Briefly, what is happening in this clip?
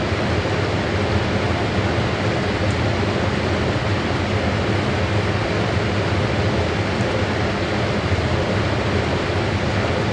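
Fisher & Paykel AquaSmart top-loading washing machine in a steady high-speed spin: an even rushing of air and water thrown off the spinning tub, over a faint steady motor hum.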